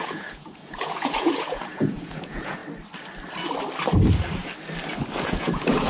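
Footsteps wading and splashing through a shallow rocky creek while a canoe is carried overhead, with irregular knocks and one heavier thud about three and a half seconds in.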